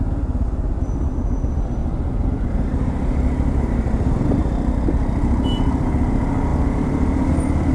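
Bajaj Pulsar N250's single-cylinder engine running steadily at low revs as the motorcycle creeps along in slow traffic.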